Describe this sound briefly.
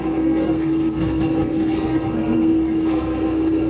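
KiHa 11 diesel railcar running, with a steady engine hum and one constant tone over low rumbling noise.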